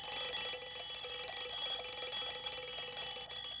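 Mechanical twin-bell alarm clock ringing continuously, its hammer rattling rapidly against the bells, and cutting off just before the end.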